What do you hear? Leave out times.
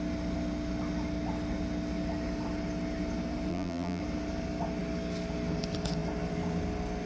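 Aquarium pump running with a steady hum of several held tones over a soft even hiss, with faint scattered ticks.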